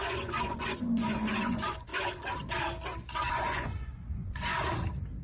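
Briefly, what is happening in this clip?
Milk squirting into a pail as a cow is milked by hand.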